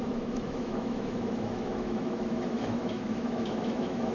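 Hard-candy batch roller running with a steady motor hum while a batch of green apple hard candy turns in its rollers.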